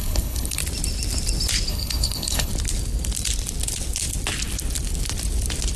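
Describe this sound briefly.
Wood fire crackling: irregular sharp pops and snaps over a low steady rumble.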